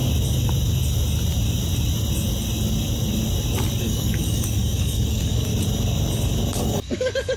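Night insects, crickets, trilling in steady high tones over a steady low rumble. The sound changes abruptly about seven seconds in, giving way to a brief run of quick pulses.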